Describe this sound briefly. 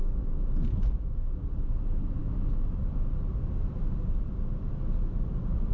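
A loud small sports car driving in traffic: a steady low engine and exhaust rumble mixed with tyre and road noise, with slight shifts in engine pitch.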